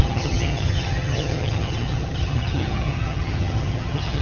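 Outdoor ambience: birds chirping in short calls over a steady low rumble.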